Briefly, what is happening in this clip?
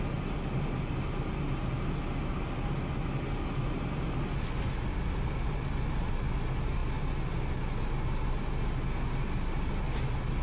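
Heavy tracked armoured vehicles' engines running, a steady low rumble and hum with no sudden events.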